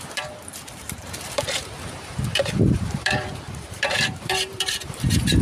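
Plastic spice sachets crinkling and being torn open, and a spatula stirring through fish pieces in a metal pot, heard as scattered sharp clicks and crackles. Low gusts of wind buffet the microphone about two and a half seconds in and again near the end.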